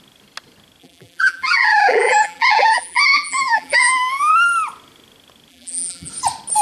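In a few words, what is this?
puppy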